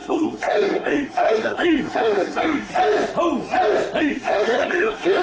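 A group of karateka in a dojo shouting kiai together in a steady rhythm, about three short falling shouts a second, in time with repeated punches.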